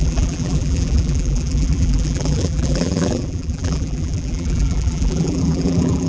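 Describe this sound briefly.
Motorcycle engines running at low speed in a slow group ride, heard close up from on board one of the bikes as a steady low rumble.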